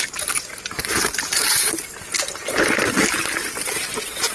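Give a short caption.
Sloshing and rustling in a shallow, muddy forest stream among undergrowth.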